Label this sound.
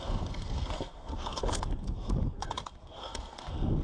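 airsoft gun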